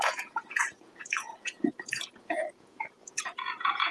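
A man chewing a mouthful of food close to a clip-on microphone: a run of irregular wet smacks and clicks, the loudest a moment after the start.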